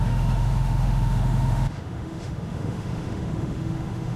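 Motorcycle engine of a sidecar tricycle running steadily while the trike is being ridden, heard from inside the sidecar. About two seconds in it cuts off abruptly to a quieter, even street background with a faint steady hum.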